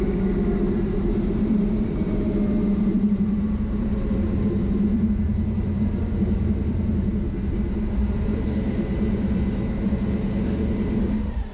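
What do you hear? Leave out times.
Twin-turbo 376-cubic-inch LS V8 running on a chassis dyno.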